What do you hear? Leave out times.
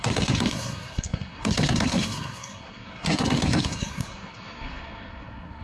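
M2 .50-calibre heavy machine gun firing five short bursts of rapid shots.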